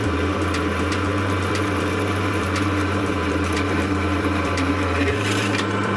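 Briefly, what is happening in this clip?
Drill press running as a twist bit drills a 6 mm hole through a small steel strip held in a machine vise, with a steady cutting sound as metal chips curl off.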